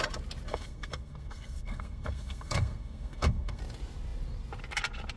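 Scattered plastic clicks and knocks as an aftermarket double-DIN touchscreen radio is pushed and seated into the dash opening, with the wiring behind it rustling and the keys hanging in the ignition jangling.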